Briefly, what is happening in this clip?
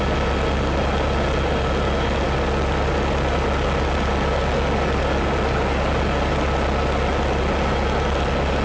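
Helicopter in flight heard from inside the cabin: loud, steady turbine engine and rotor noise with a deep hum and a constant high whine over it.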